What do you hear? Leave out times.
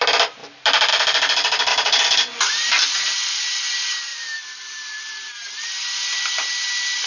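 A few knocks and taps of wood being handled.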